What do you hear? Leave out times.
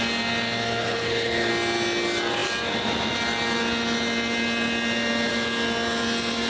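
CNC machining centre spindle driving a Leitz ProfilCut insert cutter through knotty alder to raise a panel: a loud steady whine of several held tones over the hiss of the cut, the tones shifting a few times as the cut goes on.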